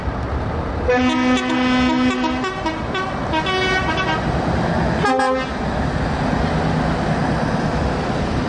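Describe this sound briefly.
Heavy truck diesel engines running as a convoy pulls away.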